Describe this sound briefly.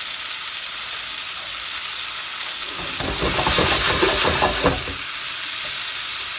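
Breaded chicken breast pieces sizzling steadily in hot oil in a non-stick frying pan on a medium gas flame.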